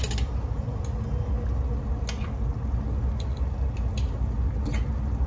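A few sharp light clicks and knocks, scattered irregularly, from a wire-mesh strainer touching the dish and the boiled potatoes as they are scooped out of their water. A steady low hum runs underneath.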